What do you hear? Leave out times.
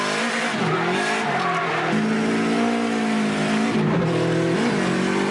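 Nissan S13 drift car's turbocharged SR20DET four-cylinder revving hard, its pitch climbing and dropping again and again through the drifts, over squealing, skidding tyres.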